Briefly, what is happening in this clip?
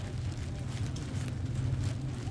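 Busy street ambience on a rain-wet city street: passers-by talking and traffic.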